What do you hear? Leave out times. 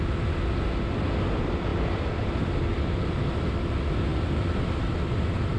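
Motorcycle riding at a steady cruising speed: heavy wind rush on the microphone over the engine's even drone. The engine note holds steady with no gear changes or revving.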